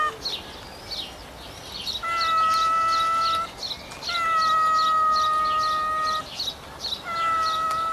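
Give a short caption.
Stray cats meowing over and over.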